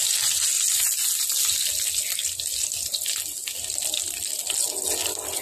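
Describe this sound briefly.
Chicken pieces frying in butter in a wok: a steady sizzle with fine crackling.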